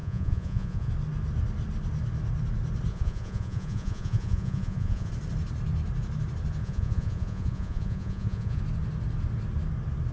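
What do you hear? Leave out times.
Colored pencil shading back and forth on paper, a faint scratching, over a steady low rumble.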